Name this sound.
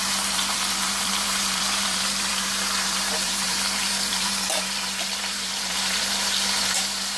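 frying meat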